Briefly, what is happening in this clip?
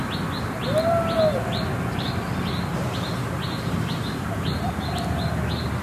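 Bird chirping in the trees.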